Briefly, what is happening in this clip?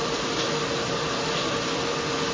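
Champ Fond spindle shaper with its power feeder running steadily, not yet cutting: a constant machine whir with a steady hum.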